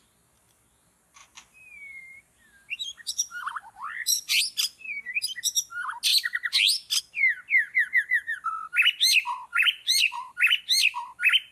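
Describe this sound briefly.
White-rumped shama singing.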